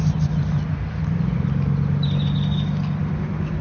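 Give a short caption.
A mouthful of croissant turkey sandwich with crispy fried jalapeños being chewed close to the microphone.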